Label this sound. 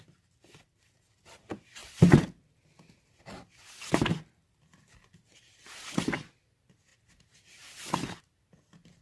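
paper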